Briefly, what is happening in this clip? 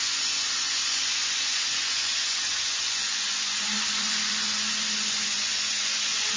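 End mill on a CNC vertical milling machine cutting a metal plate under a coolant nozzle: a steady high hiss of cutting and spray, with a faint low tone that comes and goes several times as the tool moves through the cut.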